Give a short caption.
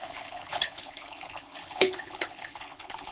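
Hot ginger infusion poured from a stainless steel pot through a metal mesh sieve into a plastic jug.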